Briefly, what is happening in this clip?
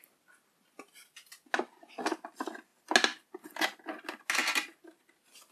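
Hands fitting small plastic and metal parts to a miter saw: an irregular run of clicks, taps and scrapes.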